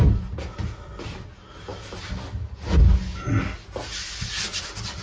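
Laminate-faced chipboard kitchen worktop being pushed into its joint against the adjoining worktop: two dull knocks a few seconds apart, then a scraping rub of worktop against worktop near the end.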